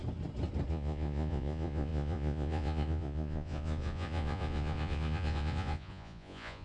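Small boat engine running loud with a fast, even pulse; its noise falls away sharply about five and a half seconds in.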